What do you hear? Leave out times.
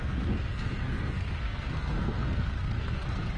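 Wind buffeting the microphone: a loud, continuous low rumble.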